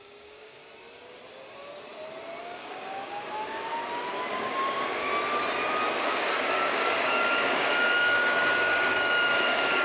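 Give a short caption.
NetGain Warp 9 series-wound DC motor free-spinning under a 120 V, 500 A Curtis-clone controller at about 112 V.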